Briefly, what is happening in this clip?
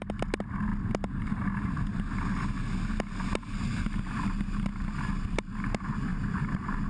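Steady rush of wind and riding noise on a bike-mounted action camera's microphone as a mountain bike rolls along in heavy rain.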